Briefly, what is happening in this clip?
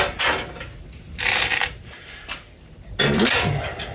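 Small steel bolts and nuts clinking and rattling as they are handled and fitted to a motorcycle frame, in irregular clusters of small metallic clicks with short pauses between.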